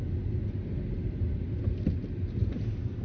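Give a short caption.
Steady low rumble of a car driving through town streets, heard from inside the car: engine and tyre noise.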